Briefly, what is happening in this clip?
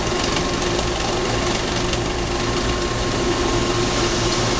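Plastics production-line machinery running steadily.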